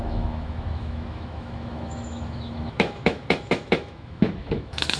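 A steady low hum, then about seven quick, sharp hammer taps on the sheet-metal fender flare at a tack-welded seam. Near the end comes the loud crackling buzz of a MIG welder striking a tack weld.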